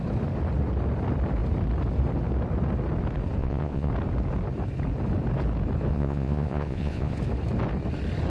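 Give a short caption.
Wind buffeting the microphone of a phone carried by a moving rider: a loud, steady low rumble.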